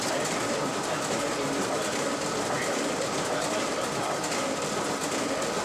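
RISO 9050 production printer running a duplex print job: a steady mechanical clatter of sheets feeding through the rollers and finisher, with faint repeated clicks.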